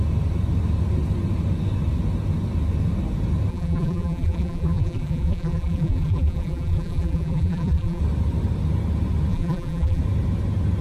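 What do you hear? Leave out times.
Steady, loud low engine rumble of the boat the footage is shot from, with a faint steady hum above it.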